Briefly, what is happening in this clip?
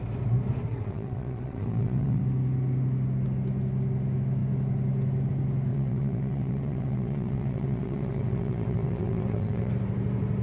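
International truck's diesel engine and road noise heard from inside the cab at highway speed.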